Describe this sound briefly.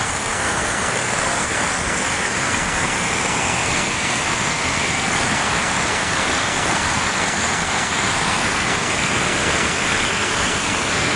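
Small waterfall pouring into a rocky pool.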